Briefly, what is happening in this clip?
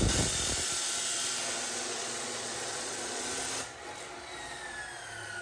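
Laxton LX249 14-inch abrasive cut-off saw grinding through thin square steel hollow tube.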